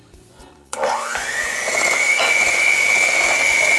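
Electric hand mixer switched on about a second in, its motor whining up to speed and then running steadily as the beaters mix flour and milk into a thick dough in a glass bowl.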